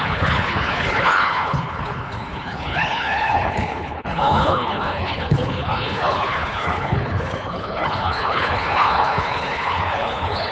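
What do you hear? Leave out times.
Volleyball rally on a gym court: sharp knocks of the ball being passed and hit, mixed with players' calls and shouts and spectators' voices throughout.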